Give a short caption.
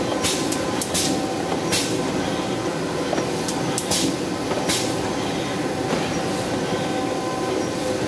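Automatic box-packing (cartoning) machine running.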